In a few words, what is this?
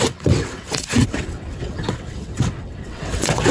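slime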